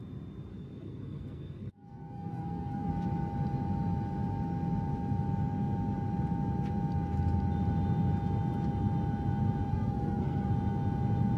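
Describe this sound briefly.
Cabin noise of a turboprop airliner in flight.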